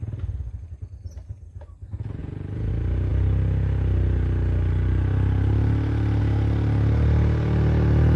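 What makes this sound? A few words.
motorbike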